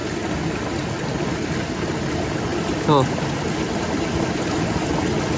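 Steady rushing noise of running water, even and unbroken throughout.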